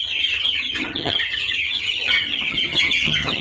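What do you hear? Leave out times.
A flock of 27-day-old Sonali chicks peeping continuously, a dense chorus of overlapping high-pitched cheeps, with a few single calls standing out louder now and then.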